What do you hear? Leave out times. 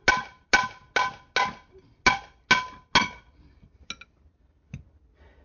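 Hammer blows on a Land Rover Defender's steel hub and old front brake disc, knocking the disc free of the hub.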